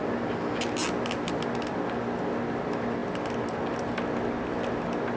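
Scattered light clicks and ticks of small tools and parts being handled during work on a cassette deck's wiring, over a steady low hum.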